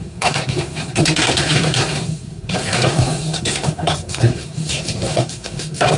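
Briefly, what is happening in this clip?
Electric iron being pushed back and forth over a shirt on an ironing board: irregular scraping strokes and light knocks of the iron against the fabric and board.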